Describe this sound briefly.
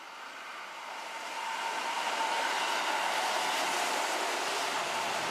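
Red-and-white Kintetsu electric commuter train running past close by.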